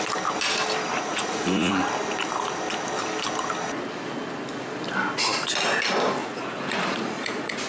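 Metal chopsticks and dishes clicking and clinking on a restaurant table in short sharp taps, with a louder rustling clatter around six seconds in.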